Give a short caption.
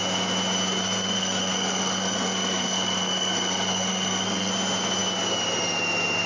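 Electric food processor motor running as it shreds cabbage, a steady high whine over a low hum.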